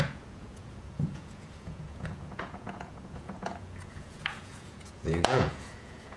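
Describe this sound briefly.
Screwdriver and hands working the plastic shell of a Tippmann TiPX paintball pistol as it is screwed back together: soft taps and small clicks.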